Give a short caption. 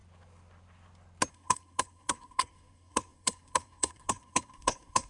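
A hammer tapping a metal sap spout into a tap hole drilled in a birch tree, each blow a sharp metallic knock with a short ring.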